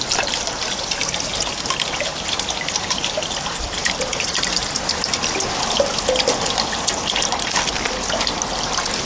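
Rain falling steadily, with water trickling and many small drips splashing.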